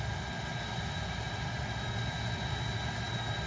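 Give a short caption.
Case 2555 cotton picker running, a steady heavy engine drone with several steady high whining tones over it, growing slowly louder.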